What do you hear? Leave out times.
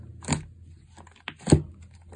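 Slime being squeezed and pressed by hand, giving wet squishes and dense runs of crackling pops and crunches as a bubbly green slime is poked.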